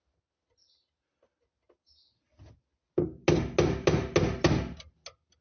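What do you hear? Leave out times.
Hammer blows on a screwdriver held against the fuel pump's locking ring on a Jaguar XK8 fuel tank, knocking the ring round to tighten it. The knocks come in quick bursts of several blows, with single knocks and pauses between.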